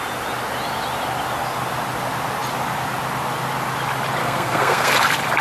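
Electric motor of a radio-controlled speedboat running steadily as the boat cruises, a low hum under wind and water noise, on a battery that is running down. A few sharp clicks near the end.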